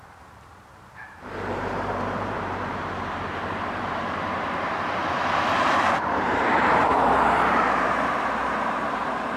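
Road traffic: cars passing along a road, a steady rush of tyres and engines that starts abruptly about one and a half seconds in and swells loudest as a car goes by around seven seconds in.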